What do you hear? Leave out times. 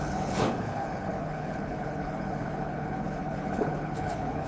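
Truck-mounted DTH cum rotary water well drilling rig running steadily with a constant mechanical drone.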